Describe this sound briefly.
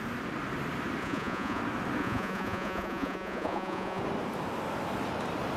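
Steady city road traffic noise from cars and other vehicles passing on a multi-lane street.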